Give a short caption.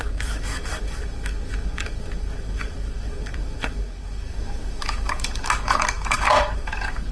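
Handling noises of light clicks and rubbing.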